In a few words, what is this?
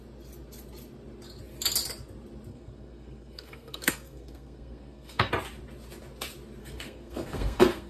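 spice grinder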